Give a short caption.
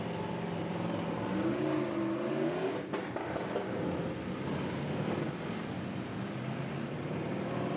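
Several demolition derby pickup trucks' engines revving, their pitch rising and falling again and again, with the crash of metal bodywork as trucks ram each other.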